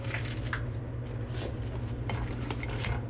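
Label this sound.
chewing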